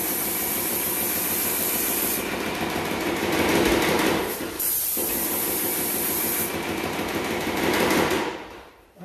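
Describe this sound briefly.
Airless paint sprayer running steadily.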